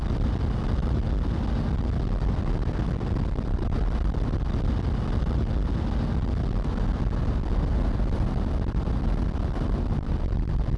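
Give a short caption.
Steady wind noise buffeting the microphone of a moving motorcycle, with the Bajaj Dominar's single-cylinder engine running underneath at a steady speed.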